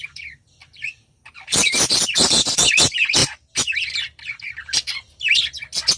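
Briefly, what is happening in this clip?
A small flock of budgerigars chattering and warbling, many quick chirps overlapping without pause.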